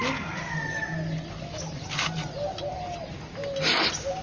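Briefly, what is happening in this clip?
Chickens clucking in short repeated calls.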